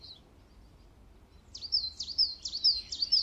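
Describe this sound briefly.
Songbirds singing.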